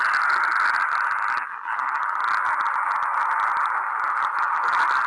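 A man screaming into a cupped handheld microphone: one loud, hoarse, unpitched scream, broken briefly just after one and a half seconds in for a breath.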